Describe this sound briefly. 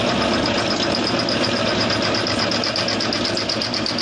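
Clarke metal lathe running steadily, its motor and gears making a fast, even mechanical rhythm.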